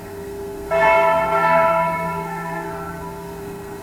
Darker outside, the barks of the dog gets louder...
Pavia, Italy, 23 October 2012